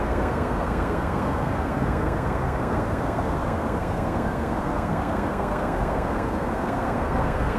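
Steady outdoor background rumble at night, a low, even noise without distinct events.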